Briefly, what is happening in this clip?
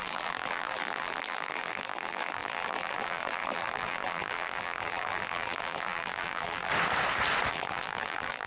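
Congregation applauding.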